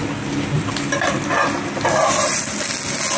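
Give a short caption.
Bánh xèo pancake sizzling in a hot nonstick frying pan while a spatula scrapes under it and clicks against the pan to fold and slide it out.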